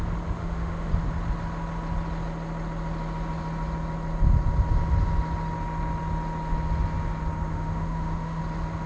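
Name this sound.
loader engine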